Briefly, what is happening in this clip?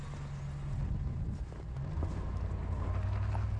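Car engine running with road noise.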